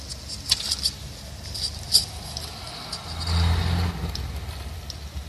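Radio-controlled rock crawler's electric motor and drivetrain running low as the truck climbs over rock, with scattered small clicks. A louder low rumble comes about three seconds in.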